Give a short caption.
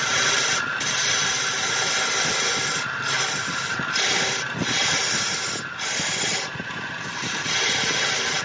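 Wood spinning on a wood lathe with a tool or abrasive rubbing and rasping against it, in repeated passes broken by frequent brief gaps.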